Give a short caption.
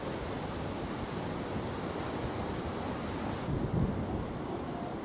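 Rushing floodwater of the swollen Kaveri river, high from dam releases, pouring over and around a partially submerged bridge: a loud, steady rush of water.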